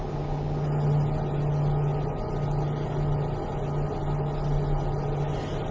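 A steady low machine hum that swells and eases every second or so.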